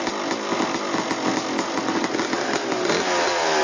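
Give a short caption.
Suzuki RM 250's single-cylinder two-stroke engine running cold through an FMF Fatty expansion chamber and Shorty silencer. Between blips it idles with a rapid crackle.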